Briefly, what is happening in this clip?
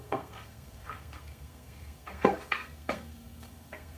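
Metal parts and hand tools being handled, with irregular knocks and clinks, a few of them ringing briefly.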